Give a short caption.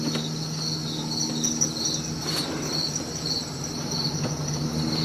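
Insects chirping steadily in a fast, even pulse.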